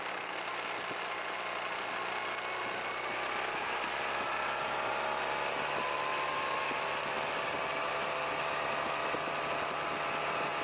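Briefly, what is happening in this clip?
Suzuki Burgman 650 scooter's parallel-twin engine pulling away, its pitch climbing steadily as it accelerates.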